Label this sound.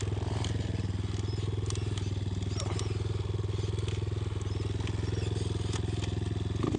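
motorcycle engine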